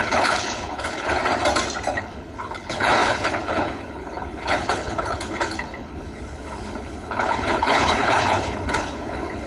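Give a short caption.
Excavator-mounted hydraulic breaker hammering on rock.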